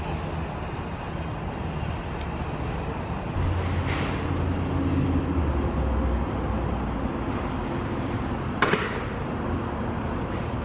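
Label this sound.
traffic noise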